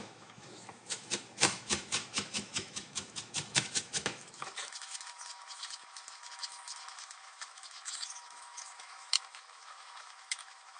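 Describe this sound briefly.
A wire potato masher squashing boiled potato in a stainless-steel saucepan, with knocks against the pot.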